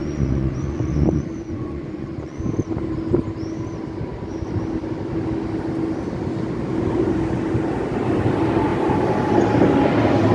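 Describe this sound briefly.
Electric multiple unit train moving past close by, its wheels rumbling on the rails.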